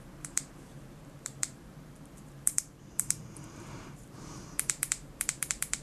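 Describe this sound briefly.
Small, sharp clicks: a few scattered ones.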